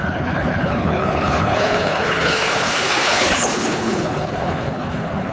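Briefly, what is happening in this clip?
A single-turbo Toyota Supra and a Kenne Bell supercharged Mustang Cobra drag racing side by side.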